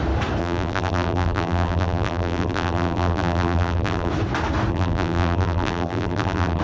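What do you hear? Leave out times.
An EMD-built WDP4 diesel-electric locomotive, a 16-cylinder two-stroke, approaches and passes at speed.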